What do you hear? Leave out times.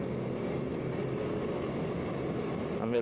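Steady running noise of a motor scooter being ridden at a moderate speed among other motorcycles in traffic, engine and road noise together.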